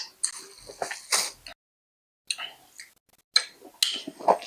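Close-up wet chewing and mouth sounds of someone eating fufu with soup by hand, in short separate bursts with gaps between them. Near the end a rustle comes from the plastic wrap around the fufu.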